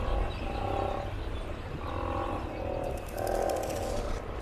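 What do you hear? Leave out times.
A layered chorus of animal calls.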